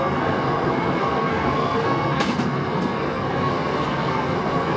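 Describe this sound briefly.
Shin-Keisei 8000 series electric train running along the line, heard from the driver's cab.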